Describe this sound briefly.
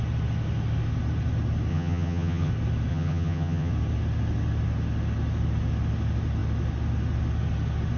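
Steady, even drone of a vehicle's engine and tyres heard from inside the cabin while it cruises at a constant speed, with no changes in pitch or level.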